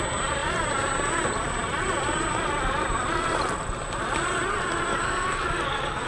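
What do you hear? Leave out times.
Electric motor and gear drive of an RC4WD Ford Raptor 1/10 scale RC truck whining as it crawls over loose gravel, the pitch wavering with the throttle, over the crunch of tyres on stones.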